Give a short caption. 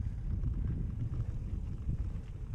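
Mountain bike riding fast along a dirt singletrack: wind rushing over the microphone and tyres rumbling on the dirt, with scattered clicks and rattles from the bike.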